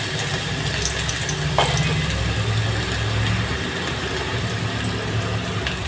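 Chopped onion frying in hot oil in a steel pot: a steady sizzle, with a low hum underneath and a light tap about two seconds in.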